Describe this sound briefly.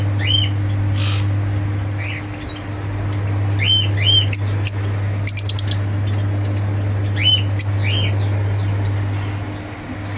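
Lovebirds chirping: short, high, arched chirps scattered throughout, often in quick pairs or runs of three or four. A steady low hum runs underneath.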